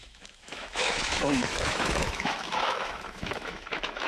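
A person sliding down a steep dirt-and-gravel creek bank: scraping and crunching of loose gravel, soil and dry twigs, starting about a second in and continuing to the end, with a brief vocal grunt early in the slide.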